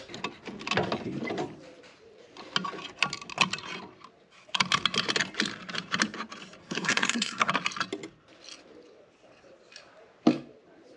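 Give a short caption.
Rapid clicking, tapping and rattling of a screwdriver and hands working on a refrigerator compressor's start capacitor, relay terminals and wiring.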